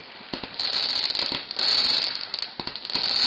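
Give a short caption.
Consumer fireworks and firecrackers going off close by, a rapid uneven mix of crackling and sharp bangs.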